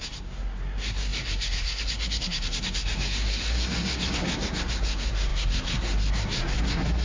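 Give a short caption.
A nail brush scrubbing graffiti off a rough rendered wall with soapy water, in quick, even back-and-forth strokes.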